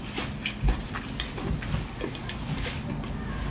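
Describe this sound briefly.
Long fingernails and fingers clicking and tapping against a plate while picking apart pieces of stewed meat and bone in sauce; scattered small clicks, a few sharper ones with a bright ring.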